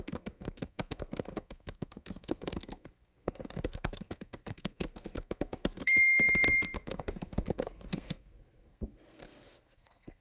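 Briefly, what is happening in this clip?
Typing on a computer keyboard.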